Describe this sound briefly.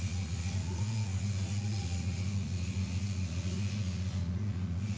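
Steady low machine hum, like a motor running without a break, with a deep drone and a fainter note an octave above it.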